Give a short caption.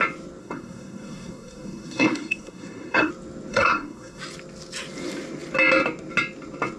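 Camshaft being slid through the cam bearings of an LM7 5.3 LS engine block, its lobes and journals clinking lightly against the bearings and block. There are about a dozen short metal clinks at irregular moments.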